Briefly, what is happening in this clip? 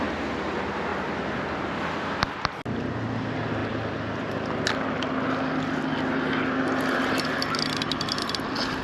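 A steady engine drone over a noisy outdoor haze.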